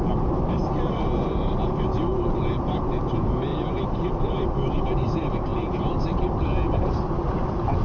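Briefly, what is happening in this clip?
Steady road and engine noise of a car at highway speed, heard from inside the cabin.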